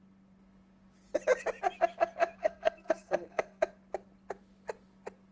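A man laughing: a run of short 'ha' pulses, about four a second, that starts about a second in, then slows and fades away.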